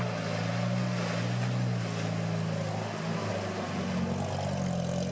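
UAZ off-roader's engine working under load as it ploughs through deep mud and water, its pitch wavering up and down, over a steady wash of churned water and mud.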